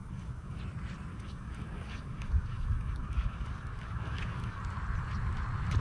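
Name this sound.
fish splashing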